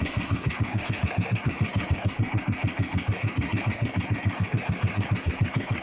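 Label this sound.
boat engine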